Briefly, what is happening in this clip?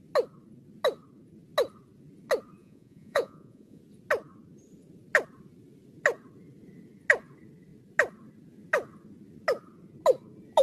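Watercock (Gallicrex cinerea) calling.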